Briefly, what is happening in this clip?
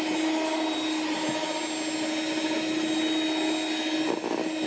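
Philips electric hand mixer running steadily, a constant motor whine as its beaters churn cake batter.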